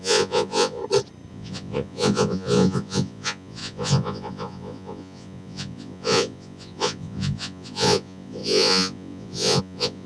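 Pen drawing on paper: a quick run of short, scratchy strokes with brief pauses between them, one or two longer strokes near the end.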